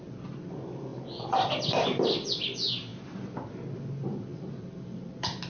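A metal spoon clicking against a steel saucepan and a tub as chocolate paste is scooped and added, with sharp clicks about two seconds in and again near the end. A few short falling chirps come about two to three seconds in.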